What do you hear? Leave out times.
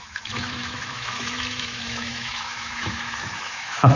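Two battery-powered Zuru Robo Boat toy boats running in a plastic tub, their propellers churning the water in a steady fizzing splash, with a faint steady motor hum.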